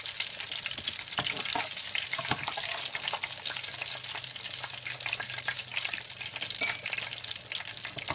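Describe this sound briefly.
Mackerel pieces frying in hot oil, a steady crackling sizzle, with a few sharper clicks and scrapes of a metal spatula against the pot as the browned fish is lifted out.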